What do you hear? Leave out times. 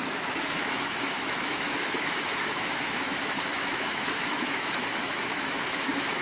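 Mountain torrent rushing and splashing over small rock cascades, a steady, even water noise.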